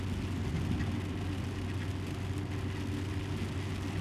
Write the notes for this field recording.
Recorded with a Zoom H1 with a Lake Country Hail storm and the car stereo blathering.